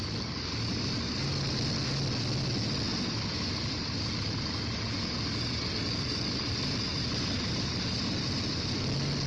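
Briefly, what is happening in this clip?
Modified pulling tractor engine at full throttle under load, getting louder as the tractor comes down the track, its pitch climbing and wavering.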